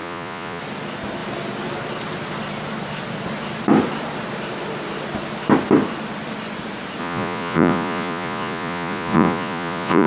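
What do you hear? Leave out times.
Aerial firework shells bursting about a mile off, each a sharp bang with a rolling echo tail.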